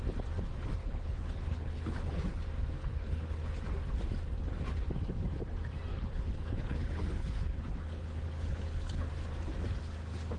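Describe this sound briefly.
Boat engine idling steadily, with wind on the microphone and water around the hull.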